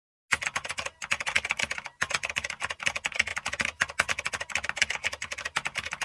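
Rapid keyboard-typing clicks, many keystrokes a second, starting under half a second in, with a few short breaks.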